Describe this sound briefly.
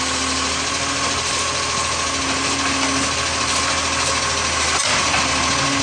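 Side-loading garbage truck's engine running, with a steady hydraulic whine as its arm lifts and empties a wheelie bin.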